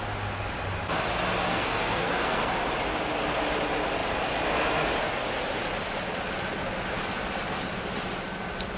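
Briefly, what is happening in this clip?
Diesel buses pulling away and passing at a busy city bus stop over steady traffic noise.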